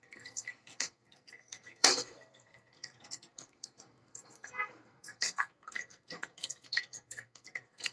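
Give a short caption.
A steel spoon pressing and scraping a wet mixture through a plastic strainer, with irregular clicks and taps of the spoon against the strainer and liquid dripping onto a steel plate below.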